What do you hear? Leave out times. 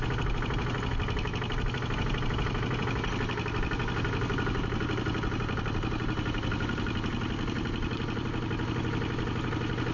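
Single-cylinder diesel engine of a two-wheel walking tractor running steadily with a fast, even beat.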